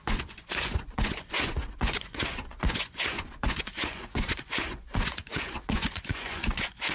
Slamming noise
Another sound accomplished downstairs at the bookstore called Nerman's Books and Collectibles on Osborne Street.
I used the fridge door to open and close to record 19 seconds of sound, however, the suction of the sound of the gasket of that refrigerator is heard in this audio to note - listen carefully!
bam, bang, slam, thud